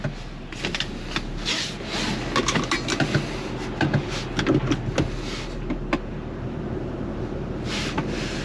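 Scattered light clicks and knocks, about a dozen over six seconds, from small handling inside a car's cabin, over a faint steady low hum. A soft hiss comes near the end.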